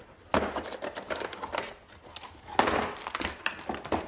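Clicks and clatter of a hard plastic torque wrench case being unclasped and opened, with the wrench shifting in its molded tray. Sharp knocks stand out about half a second in and again near three seconds in.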